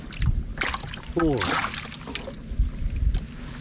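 Water splashing and dripping as handfuls of live golden shiners are lifted from a boat's well and dropped into a bucket of water, with wind buffeting the microphone.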